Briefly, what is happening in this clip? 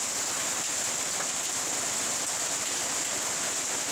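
Heavy rain pouring steadily, splashing into standing water on a flooded lane.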